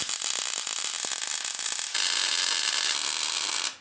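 MIG welder crackling while tack-welding a steering box mount to the frame rail: a few short sputtering starts, then a steady crackling bead of about three and a half seconds that stops abruptly near the end.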